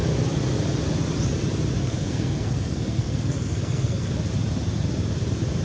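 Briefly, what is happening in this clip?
Steady low rumble of a motor vehicle engine running.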